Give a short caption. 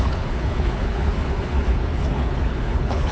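Steady rush of a fast river, with scattered light clinks and scrapes of a metal spoon against a metal pan as rice is spooned into a pot of water.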